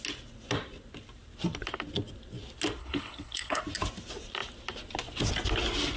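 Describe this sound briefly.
Irregular clicks and small knocks of pliers squeezing a spring hose clamp and working a rubber hose off its fitting.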